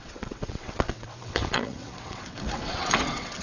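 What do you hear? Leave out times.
Handling of metal specimen storage cabinets: scattered light clicks and knocks over a low steady room hum.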